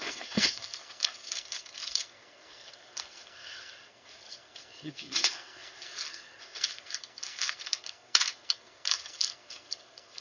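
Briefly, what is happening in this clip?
Small plastic building bricks clicking and clattering as they are sorted by hand in plastic tubs on a wooden table.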